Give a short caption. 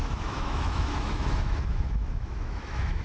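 Boeing 747-8's four GEnx turbofan engines running loud through touchdown and the landing roll, a steady jet rush over a deep rumble.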